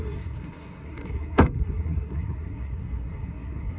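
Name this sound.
car door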